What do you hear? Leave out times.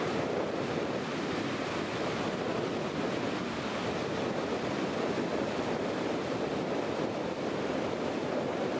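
Ocean surf breaking and washing ashore, with wind buffeting the microphone.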